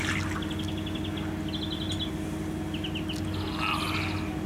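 A small bird chirping in several short, rapid high trills, over a steady low hum.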